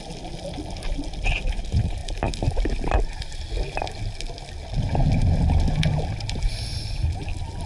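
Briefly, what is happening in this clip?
Underwater audio of water gurgling and rushing, with bubbling and several sharp knocks.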